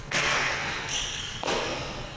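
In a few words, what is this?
jai alai ball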